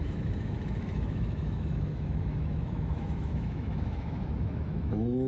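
Steady low rumble of distant city traffic. About five seconds in, a loud held pitched tone sets in over it, sliding slightly down.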